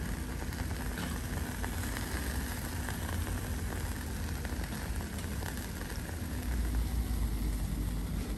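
Pieces of beluga sturgeon sizzling on a hot stone slab: a steady hiss with scattered faint crackles.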